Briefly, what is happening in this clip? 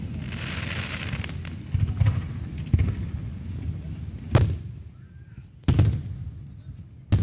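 Aerial fireworks shells bursting overhead: a series of about six sharp booms at irregular intervals, each with a trailing echo.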